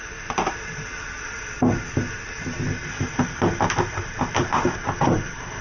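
A metal pipe flange knocked down onto a wooden workbench about two seconds in, the loudest sound, followed by a run of lighter clicks and knocks as a plastic funnel is handled and slid over the galvanized steel pipe.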